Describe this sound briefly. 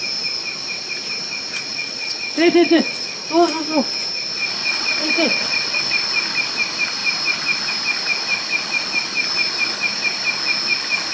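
Night insects: crickets chirping in a steady, rapidly pulsing trill over a continuous high-pitched insect drone.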